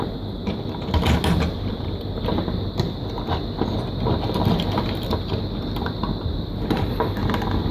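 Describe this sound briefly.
Plastic clicks and knocks from a bootleg Transformers Cybertron Optimus Prime action figure as its legs, feet and arms are moved and set by hand. The clicks are irregular.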